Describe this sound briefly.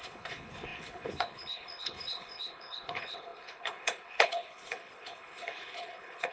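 Light clicks and taps of hands handling the plastic starter handle and housing of a Stihl MS 462 C chainsaw.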